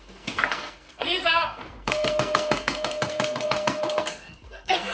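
A tabletop game buzzer sounds for about two seconds, a rapid rattling pulse over one steady tone, as a contestant taps out of the challenge. Just before it, a person's voice wavers briefly.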